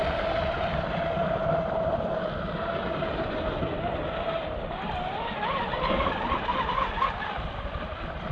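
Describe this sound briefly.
Brushless motor of a Pro Boat Blackjack 42 RC catamaran running on 8S, a high whine that rises and falls in pitch as the throttle changes while the boat runs across the water.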